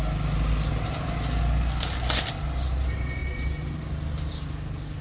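Steady low rumble, with a brief rustle of dry, bare-root sapling branches being handled about two seconds in.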